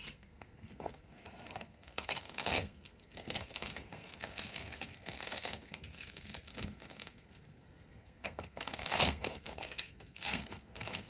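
Spoon and fork cutting into and scraping the crisp saffron rice crust on a serving plate: irregular crackly scrapes and clinks, loudest about nine seconds in.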